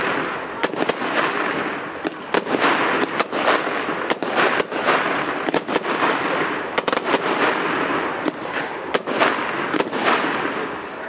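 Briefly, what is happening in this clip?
Royal Fireworks 'Beautiful Leaves' aerial fireworks firing shot after shot: a dense, unbroken run of sharp bangs and crackles.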